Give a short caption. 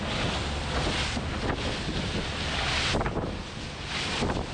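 Stabicraft aluminium boat running through choppy water: wind buffeting the microphone and spray hissing off the hull over a steady low engine rumble.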